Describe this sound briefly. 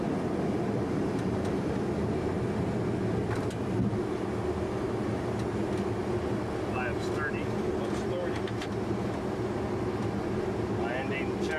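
Boeing 727-200 cockpit noise on approach: a steady rush of airflow and engine hum.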